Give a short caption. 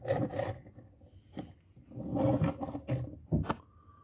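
Two Mattel die-cast Lightning McQueen toy cars being pushed by hand along a wooden tabletop, their small plastic wheels rolling in four short bursts.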